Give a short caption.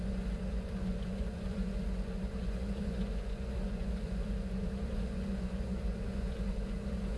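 Motorboat engine running steadily at cruising speed, a constant hum that never changes pitch, over the rush of water from the boat's wake along the hull.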